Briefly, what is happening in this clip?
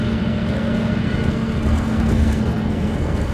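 Running sound inside a 2005 Mitsubishi Fuso Aerostar city bus (PJ-MP35JM), its diesel engine droning steadily under way.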